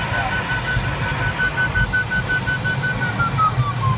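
Glider's audio variometer giving rapid, evenly spaced beeps at a steady high pitch, signalling lift. The pitch glides down over the last second or so as the climb weakens. Steady airflow noise rumbles under it in the cockpit.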